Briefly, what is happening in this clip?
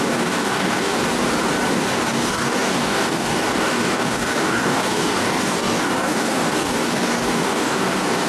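Steady rushing hiss of a robotic car-body paint spray booth, its air flow and spray guns running without a break.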